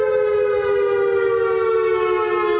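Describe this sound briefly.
Civil-defence-style siren wailing with two close pitches sounding together. It rises quickly.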